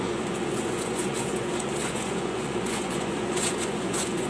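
Scissors cutting through a thin plastic courier pouch: faint, irregular snips and crinkles of the plastic over a steady low hum.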